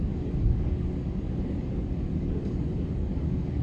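Airbus A321 cabin noise while taxiing: a steady low rumble from the idling jet engines and the roll over the taxiway, with a steady hum, and a brief low thump about two-thirds of a second in.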